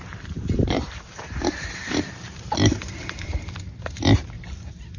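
Pig grunting in short separate grunts while it roots for food, about seven of them, the loudest at the start and near the end.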